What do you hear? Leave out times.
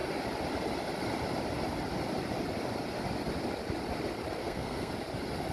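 Ocean surf.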